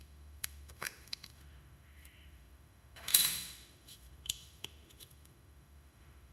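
Thin plastic bow-shaped slime container clicking and crackling as it is handled and squeezed, with one loud, short rush of noise about three seconds in as the green slime is forced out into the bowl, then a couple more clicks.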